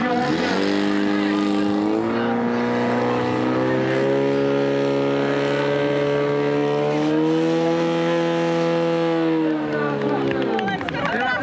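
Portable fire pump's engine revving hard and held at high revs while it pumps water through the attack hoses, its pitch stepping up twice and then dropping back near the end.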